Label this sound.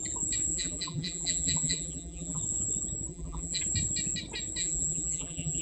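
insect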